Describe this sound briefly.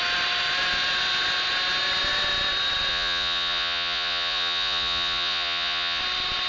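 MJX F45 radio-controlled helicopter's electric motor and rotor running steadily at flight speed after spooling up: a loud, even whine made of several steady tones.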